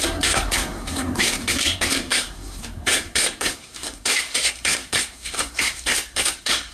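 A deck of cartomancy cards being shuffled by hand: a long run of quick, irregular card clicks.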